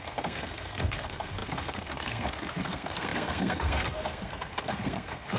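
Knocks and clatter of items being moved around in an open wooden camp-kitchen box, with a louder knock about three and a half seconds in, over a steady hiss of rain.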